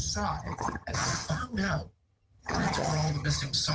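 Labrador–pit bull mix dog growling with a bone clenched in his mouth while a man talks over him; the sound cuts out for about half a second midway.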